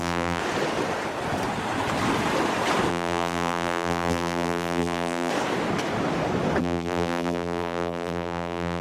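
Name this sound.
waves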